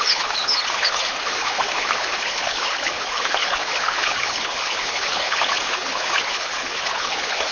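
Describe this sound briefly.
Small stream babbling and trickling steadily over stones.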